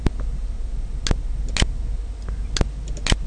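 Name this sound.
clicking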